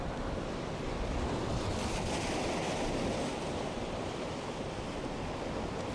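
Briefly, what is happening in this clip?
Wind-driven storm waves on the Chesapeake Bay surging and breaking against boulders at the foot of a cliff.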